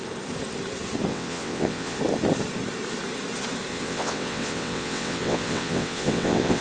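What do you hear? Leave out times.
Kubota ER470 combine harvester running while it cuts rice, a steady engine and machinery hum that grows gradually louder as it approaches.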